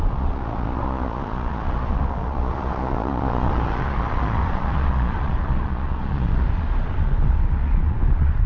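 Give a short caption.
Wind buffeting the microphone of a helmet-mounted action camera on a moving bicycle, a steady low rumble, mixed with the rushing of tyres on the tarmac path; the rushing swells and fades several times.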